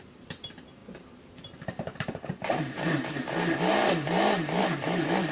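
Handheld stick blender starting up about one and a half seconds in after a few light knocks, then running steadily with a wavering pitch as it mixes a cup of white cold-process soap batter.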